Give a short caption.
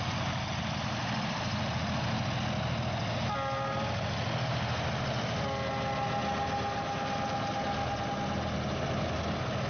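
Several diesel-electric freight locomotives passing close by, their engines running with a steady low rumble. A multi-tone air horn sounds.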